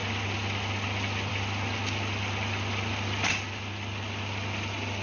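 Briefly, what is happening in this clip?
Motor of a bamboo-splitting satay-skewer machine running steadily with no load.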